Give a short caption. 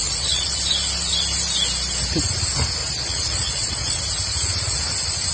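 Forest insects, crickets or cicadas, making a steady, high-pitched drone.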